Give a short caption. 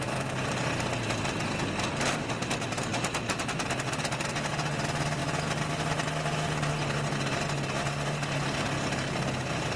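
Small engine of a home-built ultralight airplane running steadily with its propeller turning.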